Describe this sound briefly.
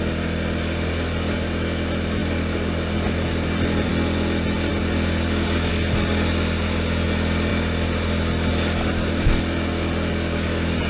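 Poulan Pro lawn tractor's engine running steadily under way, a constant drone with no change in speed.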